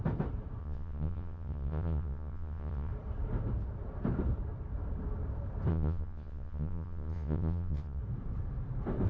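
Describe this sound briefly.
12000-series electric limited express train running on the rails: a steady low rumble with repeated wheel clicks over rail joints.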